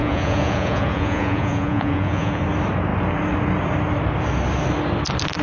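Steady low rumble and hiss of outdoor background noise with a faint held hum, and a quick run of sharp clicks about five seconds in.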